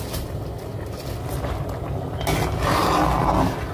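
Washed rice tipped from a plastic measuring cup into a pot of pumpkin and coconut-milk broth. About three seconds in, a metal spoon goes into the pot and stirs, a louder scraping swish lasting about a second.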